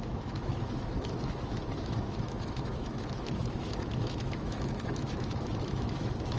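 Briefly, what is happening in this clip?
Rain hitting a small car's windscreen over steady road and tyre noise, heard from inside the cabin while driving on a motorway.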